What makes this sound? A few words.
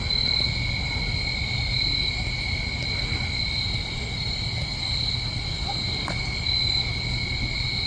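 cricket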